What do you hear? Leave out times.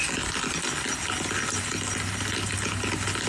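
Steady rain falling, a dense crackle of many small drops, with a low steady hum underneath.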